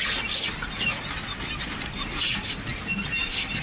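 Manure spreader working: irregular scraping, rasping bursts with short high squeaks, several of them in quick succession near the end.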